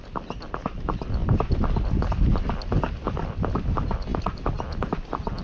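Hooves of a Missouri Fox Trotter striking a paved road in a quick, even run of hoofbeats as the horse is ridden in a smooth gait.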